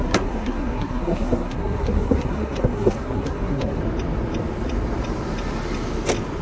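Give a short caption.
Car interior road noise, a steady low rumble, while driving in slow city traffic.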